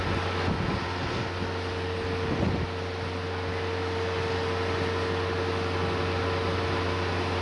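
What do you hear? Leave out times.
A steady low mechanical hum with a faint higher tone over an even hiss.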